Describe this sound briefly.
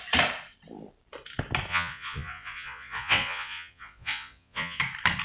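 A spoon stirring ice cubes in a glass of fizzy peach drink, with repeated clinks and clatter of ice and spoon against the glass.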